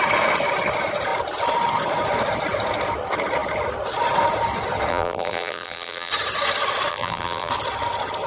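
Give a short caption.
Wood lathe motor humming steadily while the work spins.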